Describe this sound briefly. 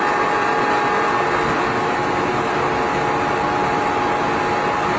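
Large heavy-duty lathe running with its big four-jaw faceplate chuck spinning: a steady mechanical whir with a faint steady whine in it.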